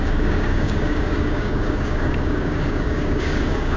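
Mercedes-Benz Citaro city bus engine idling steadily as the bus stands at a stop.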